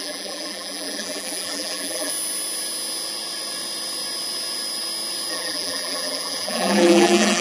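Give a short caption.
Chinese 2.2 kW air-cooled CNC spindle running with a steady high whine.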